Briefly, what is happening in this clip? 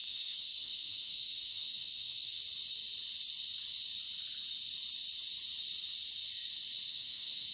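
Dense tropical forest insect chorus: a steady, high-pitched shrilling hiss that does not let up.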